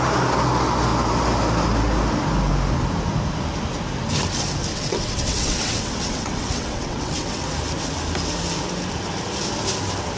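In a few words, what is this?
car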